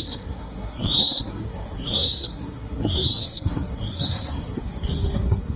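Crested goshawk chick giving its food-begging call: a thin whistled note rising in pitch, about once a second, six times, the last one fainter.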